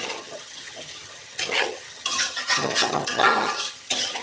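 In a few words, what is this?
stir-frying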